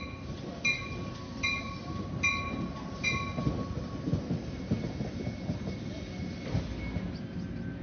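NJ Transit Comet V push-pull train, with its ALP-46 electric locomotive pushing, arriving at the station, its bell dinging about once every 0.8 s until about 3.3 s in. The wheels rumble on the rails throughout, with a thin high squeal from about 5 to 7 seconds in.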